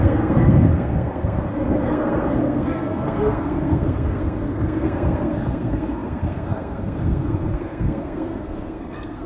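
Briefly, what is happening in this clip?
Outdoor ambience: a steady low rumble with faint, distant voices.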